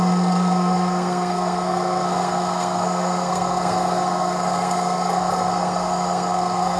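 Swing-arm clicker die-cutting press running with a steady electric hum, with a few faint ticks as the board is handled.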